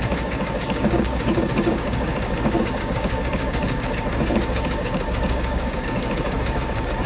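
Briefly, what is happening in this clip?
Brother Innov-is VQ2 computerised sewing machine running steadily, sewing a decorative stitch and lettering pattern into denim with its sideways feed.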